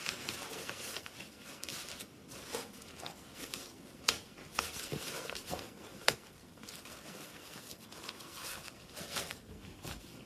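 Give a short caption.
A green slippery-fabric Magnide Easy-Slide sock aid rustling and crinkling as it is handled and drawn out of a compression stocking, with fabric rubbing on the stocking.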